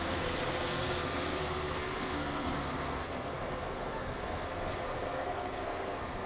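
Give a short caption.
Volvo Olympian double-decker bus under way, heard from the upper deck.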